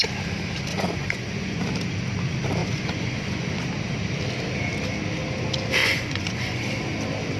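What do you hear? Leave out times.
Outdoor ambience.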